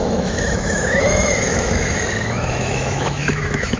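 Earthquake 8E electric RC monster truck driving on asphalt: a thin motor whine that wavers up and down with the throttle over a steady rush of tyre and wind noise.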